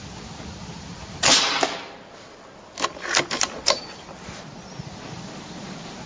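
Reximex Throne PCP air rifle firing a .22 pellet: one sharp shot about 1.2 s in, with a fainter knock a moment after. About a second and a half later comes a quick run of four or five clicks as the side lever is worked back and forward to load the next pellet.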